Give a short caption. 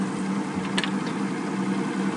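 Boat's outboard motor idling steadily, an even hum that holds the same pitch throughout.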